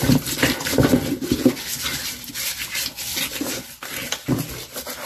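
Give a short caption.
Gloved hands scrubbing a raw whole chicken with salt in a stainless steel sink.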